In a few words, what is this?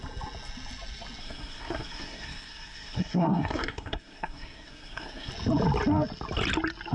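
air bubbles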